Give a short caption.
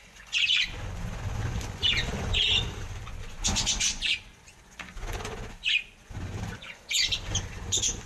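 A flock of budgerigars chirping and chattering, a steady stream of short, high calls, with wings fluttering as more birds fly down to the seed dish.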